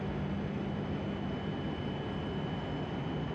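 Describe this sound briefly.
E7 series Shinkansen standing at the platform with its auxiliary equipment running.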